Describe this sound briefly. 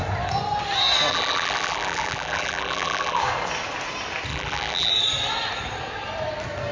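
Gymnasium sounds of a high-school volleyball rally on a hardwood court.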